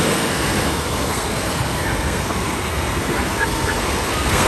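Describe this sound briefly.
Sea surf breaking and washing over a bank of shoreline rocks.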